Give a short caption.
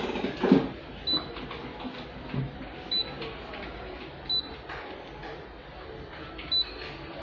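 Key-press beeps from a Canon imageRUNNER copier's touch-screen control panel.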